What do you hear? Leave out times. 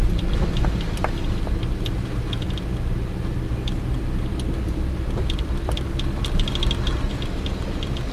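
Steady low drone of a car's engine and tyres on a wet road, heard from inside the cabin, with scattered bursts of light ticking.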